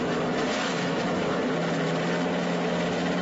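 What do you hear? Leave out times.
Unmuffled V8 of a NASCAR stock car running loud and steady while parked.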